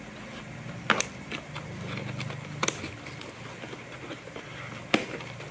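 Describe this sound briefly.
Cardboard box being cut open with a blade and pulled apart by hand: scraping and crackling with a series of sharp knocks and taps.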